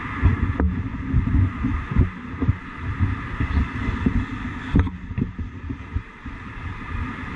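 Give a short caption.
Wind buffeting on a bike-mounted camera's microphone, heard as an uneven low rumble, over a steady hiss of street traffic.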